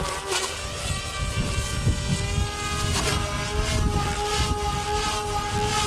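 SAB Goblin radio-controlled helicopter flying aerobatics. A steady high whine from its motor and drivetrain shifts pitch slightly, dipping briefly about halfway through, while the rotor blades swish in repeated swells.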